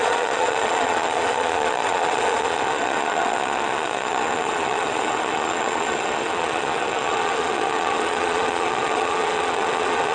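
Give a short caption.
RC model boat's DC 775 electric drive motor running under way with a steady whine, heard from on board.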